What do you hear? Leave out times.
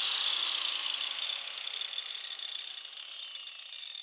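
Handheld 4-1/2-inch angle grinder with a diamond blade, running at full speed.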